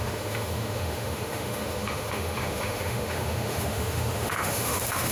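Onion and tomato frying in oil in a pan as they are stirred, a steady sizzle with light clicks, and two sharper clicks near the end.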